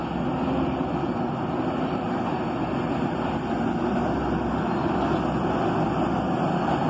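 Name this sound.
log truck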